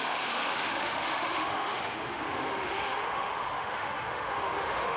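Loud, steady roar of F-16 Fighting Falcon jet engines in flight. The sharpest hiss drops away about a second in as the jet noise carries on.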